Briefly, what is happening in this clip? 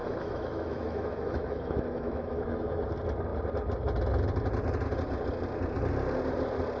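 Auto rickshaw engine idling steadily, with an even, rapid putter.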